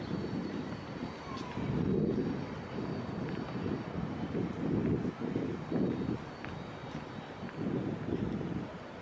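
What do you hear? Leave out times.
Wind buffeting the hand-held camera's microphone in uneven gusts, a low rumbling that rises and falls throughout.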